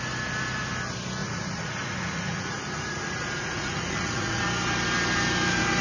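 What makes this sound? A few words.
car engine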